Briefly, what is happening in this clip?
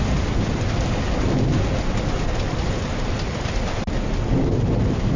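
Steady rain falling, with low rolling thunder rumbles that swell and fade again and again.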